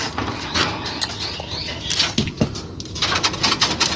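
Rustling and scattered sharp clicks and taps at a wire rabbit cage as a rabbit shifts and eats from its bowl. The loudest sound is a pair of clicks around the middle, followed by a quick run of light taps.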